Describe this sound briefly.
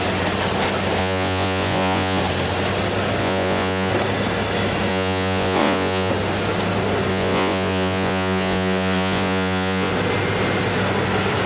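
Caterpillar 330B L demolition excavator's diesel engine running steadily under load as it works a sorting grab against a house's masonry, with a few short knocks of breaking wall and debris.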